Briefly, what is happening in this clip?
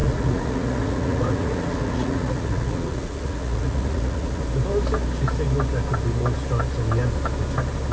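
Car driving, heard from inside the cabin: a steady low rumble of engine and road noise.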